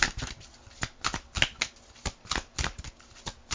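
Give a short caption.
A deck of oracle cards being shuffled by hand.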